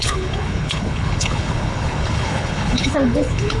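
A man smacking his lips and tongue while tasting food, a few sharp wet clicks spread through the first seconds, over a low rumble of wind on the microphone. A man's voice comes in near the end.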